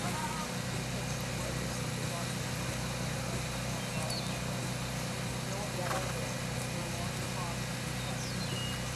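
A steady low hum runs throughout, with faint distant voices now and then.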